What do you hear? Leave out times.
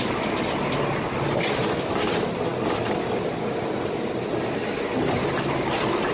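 Cabin noise of a Scania K320 IA articulated city bus under way.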